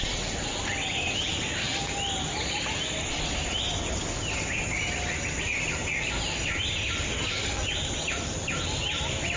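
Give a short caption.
Kitchen knife chopping tomatoes on a wooden cutting board.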